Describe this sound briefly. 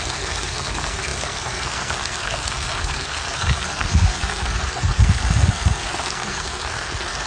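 Shallow creek water trickling and splashing over mossy rocks, a steady hiss.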